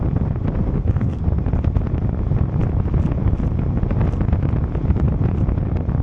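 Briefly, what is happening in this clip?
Loud, steady wind buffeting the microphone of a camera carried on a bicycle at racing speed, a dense low rumble with no let-up.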